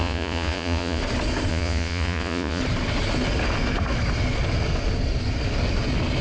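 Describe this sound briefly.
Wind buffeting the camera microphone over the rumble of mountain-bike tyres rolling fast down a gravel and dirt trail, with scattered clicks and rattles from the bike over bumps.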